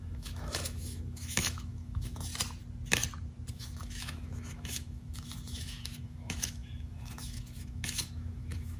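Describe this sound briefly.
Paper trading cards being flipped and slid over one another by hand.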